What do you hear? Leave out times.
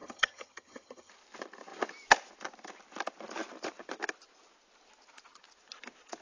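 A dog panting.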